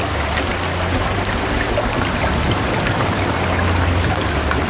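Steady rushing of running stream water, with a few faint clicks over it.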